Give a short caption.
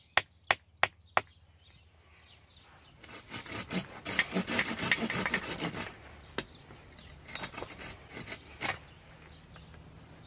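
A wooden peg being hammered into a hole to pin two green branches together.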